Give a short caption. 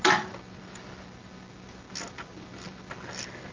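Ratchet wrench working a very tight engine oil drain plug loose: scattered ratchet clicks and metal knocks.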